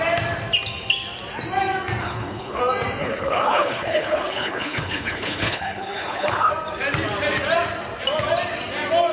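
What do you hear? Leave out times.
Basketball game sound echoing in a large gymnasium: the ball bouncing on the floor among indistinct shouting voices of players and bench.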